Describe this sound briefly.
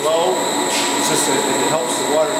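People talking indistinctly over the steady drone of water treatment plant machinery, which carries a constant high whine throughout.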